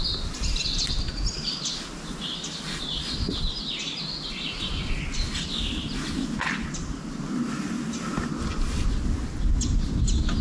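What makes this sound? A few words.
bird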